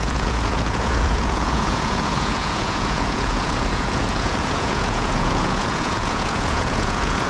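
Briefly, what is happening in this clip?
Heavy rain pouring on a city street: a loud, steady hiss with a low rumble underneath.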